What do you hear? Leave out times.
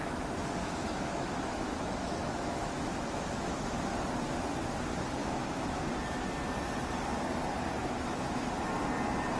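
Airbus A319 jet engines running at taxi power, a steady rumble and hiss.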